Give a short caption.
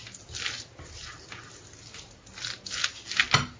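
A spoon stirring a mayonnaise-dressed chopped salad in a glass bowl.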